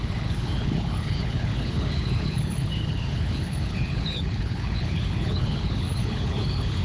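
Many motorcycle and car engines idling and creeping along in a traffic jam on a muddy road, a steady dense rumble. Scattered short high-pitched tones come and go over it.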